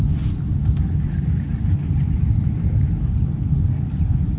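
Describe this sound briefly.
Insects droning steadily at a high pitch over a steady low rumble.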